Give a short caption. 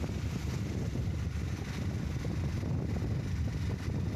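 Steady rush of wind on the microphone of a moving motorcycle, with the bike's engine running underneath.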